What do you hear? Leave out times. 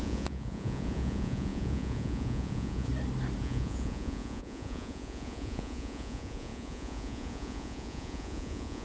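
Underfloor diesel engine of a British Rail Class 144 Pacer railbus, heard as a steady low rumble inside the carriage.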